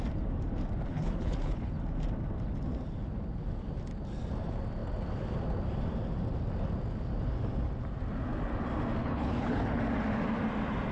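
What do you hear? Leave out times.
Steady wind rumble on a handlebar-mounted action camera's microphone over bicycle tyre and road noise.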